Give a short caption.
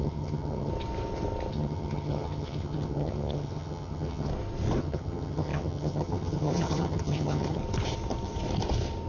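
Kittens playing and scuffling on a padded floor.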